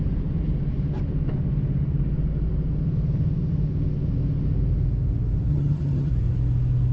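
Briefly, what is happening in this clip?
A car driving on a wet road, heard from inside the cabin.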